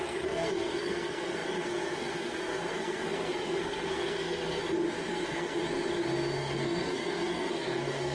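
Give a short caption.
3D printer running: a steady motor and fan hum.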